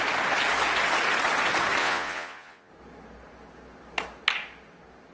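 Audience applauding, fading out about two and a half seconds in. Near the end, two sharp clicks a fraction of a second apart: a snooker cue tip striking the cue ball, then the cue ball hitting a red.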